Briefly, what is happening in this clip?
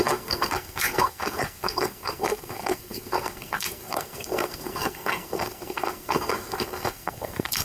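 Close-miked chewing: crunchy bites of a whole pickle chewed together with a mouthful of creamy carbonara spaghetti, a steady run of wet crunching clicks.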